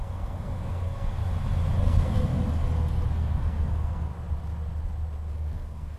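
Low steady motor-vehicle engine rumble, swelling about two seconds in and easing off, with a faint whine that dips slightly in pitch.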